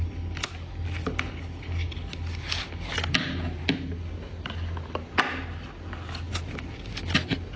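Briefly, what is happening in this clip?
Cosmetic packaging being handled close up: a cardboard box and its paper leaflet give short taps, clicks and crinkles over a steady low hum.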